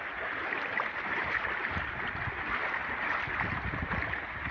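Floodwater sloshing and splashing around a kayak, with wind rumbling on the microphone.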